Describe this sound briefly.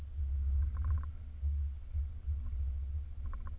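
Toyota off-road vehicle crawling slowly over a rough, muddy trail, heard from its hood.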